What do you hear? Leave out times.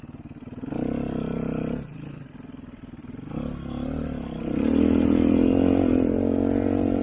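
Sherco 3.0i F single-cylinder four-stroke enduro engine heard from on the bike while riding a dirt trail, the pitch rising and falling with the throttle.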